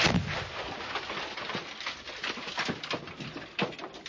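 An explosion at a scrapped car goes off suddenly, loudest just at the start. Debris and dirt then come down for about four seconds as many small knocks and ticks, thinning out toward the end.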